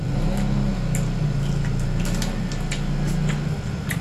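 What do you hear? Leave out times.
People chewing and eating fried chicken and rice by hand: scattered short clicks of mouth and food-handling sounds over a steady low hum.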